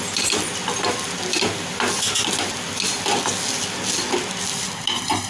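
Wooden spatula stirring and scraping freshly grated coconut around a nonstick pan, with repeated strokes about two a second that stop near the end. The coconut is being lightly dry-roasted, without fat yet.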